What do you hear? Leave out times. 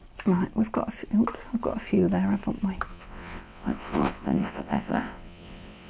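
Paper cut-outs rustling and clicking as they are picked through by hand in a metal tin and a box, in a series of small, irregular handling noises. A woman's voice murmurs briefly a few times.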